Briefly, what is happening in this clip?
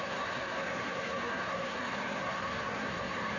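Peterbilt roll-off truck's diesel engine and hydraulic hoist pump running at raised revs with a steady whine while the hoist tips the container off.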